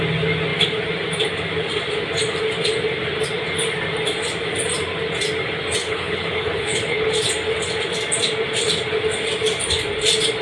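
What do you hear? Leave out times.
Close-up eating sounds: chewing and mouth noises, heard as many small irregular clicks, over a steady background hum.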